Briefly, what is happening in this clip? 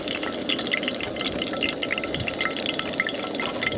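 Hot cooking oil sizzling and crackling steadily in a frying pan, with bits of leftover batter still in it.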